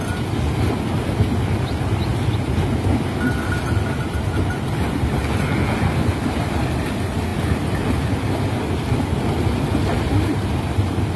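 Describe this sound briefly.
Loud, steady rush of river water pouring over a weir and waterfall.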